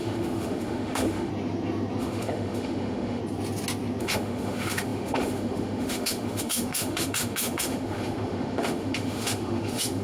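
Butcher's knife clicking and knocking against bone and a plastic cutting board while a lamb shoulder is boned out. The knocks are scattered, with a quick run of several about two-thirds of the way through, over a steady low hum.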